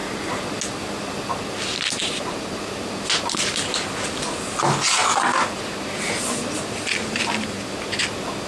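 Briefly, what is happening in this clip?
Plastic packaging crinkling, with sharp clicks and taps, as a USB cable and other small plastic-wrapped phone accessories are handled and set down on a table. The sounds come in irregular bursts.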